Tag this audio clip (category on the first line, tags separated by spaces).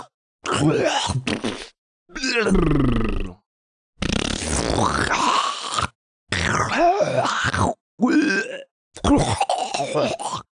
Speech > Solo speech
choking scary